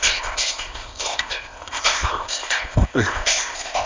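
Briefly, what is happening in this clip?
Irregular metallic clinks and knocks of a climber's hands and climbing gear on a galvanized steel lattice tower, a dense run of short sharp clicks.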